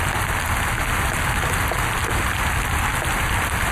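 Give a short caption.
Steady rain falling.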